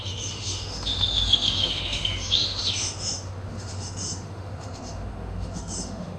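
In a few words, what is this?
bird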